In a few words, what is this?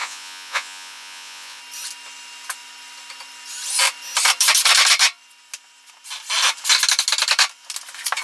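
wooden boards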